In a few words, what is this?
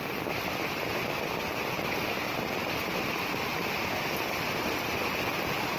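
rain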